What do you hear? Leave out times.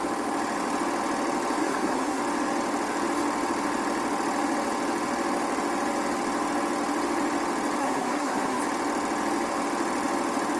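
8mm film projector running steadily: a constant mechanical hum with several held tones and no change in level.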